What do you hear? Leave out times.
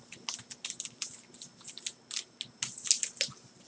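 Foil Yu-Gi-Oh! booster packs crinkling as hands shuffle and spread them out, a string of irregular short crackles.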